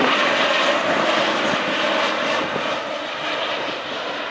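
Gulfstream business jet on final approach with gear down, its twin rear-mounted jet engines making a steady rushing noise that slowly grows quieter as it passes.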